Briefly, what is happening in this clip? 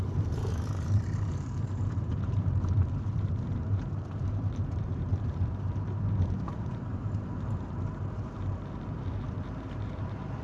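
Car engine and road noise heard inside the cabin while driving slowly: a steady low rumble with a faint constant high tone, swelling briefly a few times.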